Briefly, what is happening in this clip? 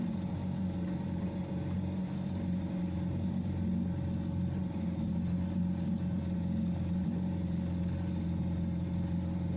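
Evinrude Fastwin two-stroke outboard motor running steadily.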